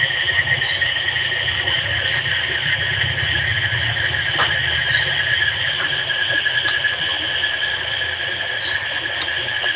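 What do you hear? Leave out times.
Night insects calling: crickets chirping in a regular rhythm over a continuous high-pitched buzzing drone.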